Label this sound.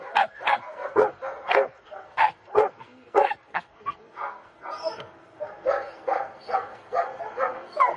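dog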